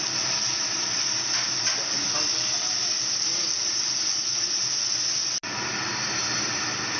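Beef steaks sizzling on a hot teppanyaki steel griddle, a steady loud hiss; it breaks off for an instant about five seconds in, then goes on a little quieter.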